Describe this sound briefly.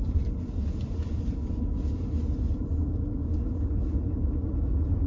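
Car driving, heard from inside the cabin: a steady low rumble of tyres and engine on the road.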